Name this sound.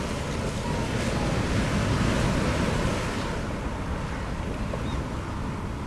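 ocean surf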